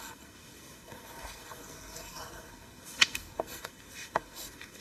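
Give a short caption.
Pencil drawing on paper on a wooden table, faint: a few longer scratching strokes early on.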